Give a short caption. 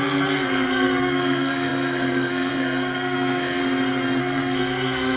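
E-flite Convergence VTOL's three brushless electric motors and propellers whining steadily in hover, heard close up on the aircraft's onboard camera.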